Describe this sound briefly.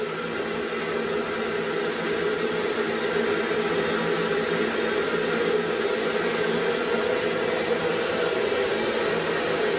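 Ruwac FRV200 air-powered explosion-proof industrial vacuum running, a steady rushing hiss of compressed air and suction through its hose as it picks up coal dust.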